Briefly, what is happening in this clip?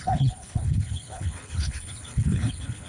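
Outdoor field sound: gusts of wind rumbling on the microphone.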